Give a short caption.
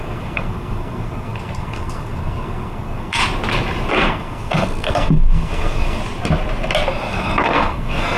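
Handling noise: scattered knocks, clicks and clatter as objects are moved about and a homemade 12-volt power supply box is set on a wooden table and its cables handled.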